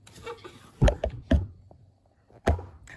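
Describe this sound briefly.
An O scale model train car and its cardboard box being handled during unboxing: rustling of box and packing, broken by a series of sharp knocks and thunks at uneven intervals.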